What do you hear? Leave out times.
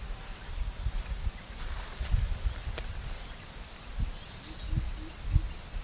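Steady high buzzing drone of tropical insects.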